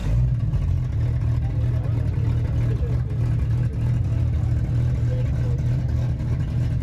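An off-road 4x4's engine running steadily just after starting, a loud, low, even sound.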